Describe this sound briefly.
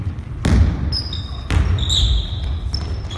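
Basketball bouncing on a wooden gym floor, with short, high sneaker squeaks from players moving and cutting on the court.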